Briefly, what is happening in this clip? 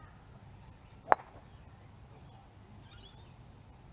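A golf club striking a ball off the tee.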